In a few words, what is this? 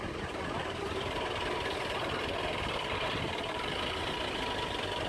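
vehicle engine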